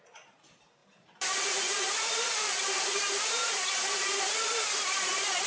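A few faint clicks as a bit is handled and fitted into a Bosch plunge router. Then, about a second in, the router cuts in loud and runs steadily while routing across the oak end-grain slab, its hum wavering in pitch under the load of the cut. Near the end the pitch steadies a little higher.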